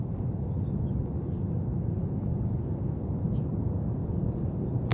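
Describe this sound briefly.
Steady low outdoor rumble on open water.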